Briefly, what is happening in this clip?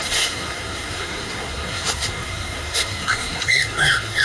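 Corgi puppies, about six weeks old, whining and yipping in short high-pitched cries.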